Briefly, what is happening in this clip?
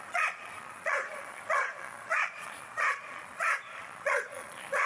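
Young Belgian Malinois, seven months old, barking at a training helper in protection work.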